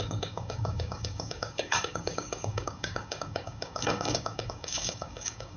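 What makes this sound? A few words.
hands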